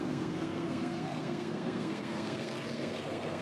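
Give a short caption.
Figure-8 race cars' engines running loud at speed around the track, their pitch sliding up and down as the cars pass.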